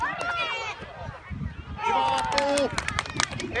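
Shouting and cheering from the touchline at a youth football match. There are high-pitched voices in the first second, then a long drawn-out shout about two seconds in.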